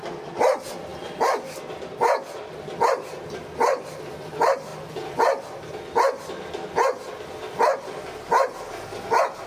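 A dog barking in a steady, even rhythm, a little more than one bark a second, about thirteen barks, over a steady low hum.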